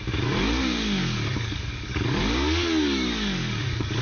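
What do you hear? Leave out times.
Yamaha MT-25's 250 cc parallel-twin engine revved repeatedly at standstill through an Akrapovic GP Slovenia slip-on exhaust: about seven throttle blips, each rising in pitch and falling back toward idle.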